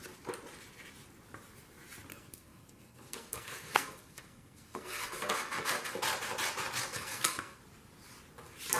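Paper and foam-board craft pieces being handled and laid on a glass tabletop: light taps and clicks, with a couple of seconds of paper sliding and rustling from about halfway through.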